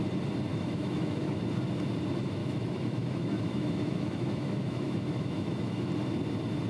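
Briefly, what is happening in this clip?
Steady cabin noise inside a Boeing 757 airliner descending toward landing: a constant rush of engine and airflow noise, with a few faint high steady tones over it.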